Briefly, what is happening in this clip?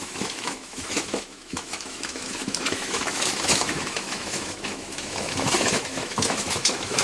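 Miniature pinschers rummaging in a cardboard box of plastic dog-snack packets: the packets crinkle and rustle continuously while the dogs nose and dig, with scraping against the cardboard.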